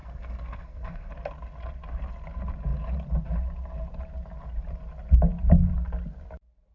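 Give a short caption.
Muffled water noise picked up by a camera held underwater in a spring: a low rumbling wash with scattered clicks and knocks.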